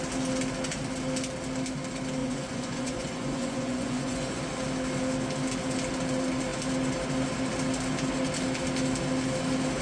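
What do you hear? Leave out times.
Flux-cored arc welding with CO2 shielding gas on a vertical 3G joint: a continuous, even crackling sizzle from the arc, with fine spatter ticks. A steady hum runs underneath.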